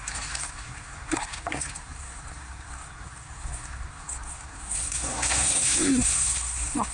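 Water sloshing and dripping at the river's edge as a landing net is moved and lifted, loudest in the last two or three seconds, with a few short splashy strokes near the end. Wind rumbles on the microphone underneath.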